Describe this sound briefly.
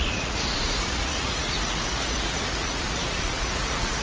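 Wind blowing over a ripe wheat field.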